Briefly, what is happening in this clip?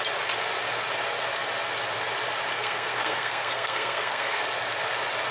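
Soy-and-sake simmering sauce bubbling and sizzling steadily in a frying pan around chicken wings as it reduces, with a few faint clicks scattered through it.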